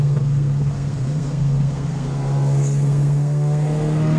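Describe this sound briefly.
Turbocharged Nissan 200SX S14 running at road speed.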